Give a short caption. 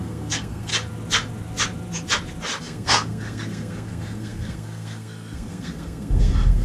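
A man panting hard, out of breath between sets of pull-ups and dips.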